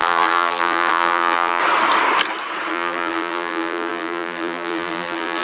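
Wind rushing over the microphone of a bicycle-mounted camera while riding, with a steady hum underneath. About two seconds in there is a click, and the rushing suddenly drops to a lower level.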